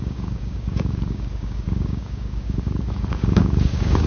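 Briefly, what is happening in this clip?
Domestic cat purring steadily while being scratched about the head, a low pulsing rumble.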